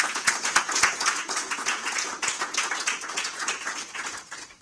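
A small audience applauding with hand claps, thinning out and dying away near the end.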